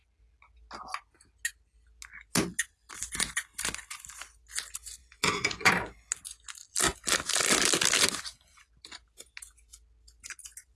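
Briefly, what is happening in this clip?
Sticky blue slime being squeezed out of a plastic piping bag and kneaded by hand: crackling, rustling and squishing, with scattered clicks.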